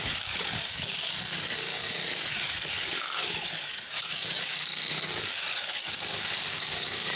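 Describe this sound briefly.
Corded electric breaker hammering its chisel into the ground at a fence-post hole, running steadily with a couple of short pauses. Low rumbles of wind buffeting the microphone come and go under it.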